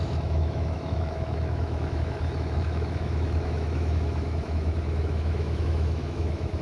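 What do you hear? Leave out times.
A boat's engine running steadily under way, a constant low hum heard on board, with a thin whine that comes and goes above it.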